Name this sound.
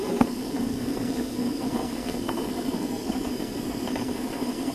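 background hum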